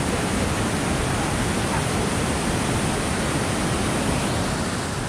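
Waterfall and cascading creek water rushing in a steady, even roar, easing slightly just before it cuts off abruptly at the end.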